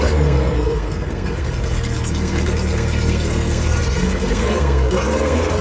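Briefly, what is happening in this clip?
Air-cooled VW Beetle flat-four engine on a home-built ATV running and revving up and down several times.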